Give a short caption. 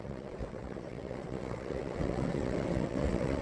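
JNR DE10 diesel-hydraulic locomotive's V12 diesel engine running as it rolls slowly into the platform.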